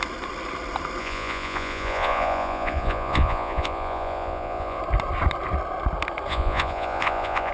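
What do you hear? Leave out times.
Skateboard wheels rolling over wet, puddled asphalt: a steady hiss of water spray, broken by frequent sharp clicks and knocks.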